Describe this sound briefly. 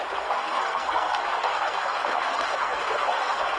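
Steady rushing of river water, like a stream running over rapids.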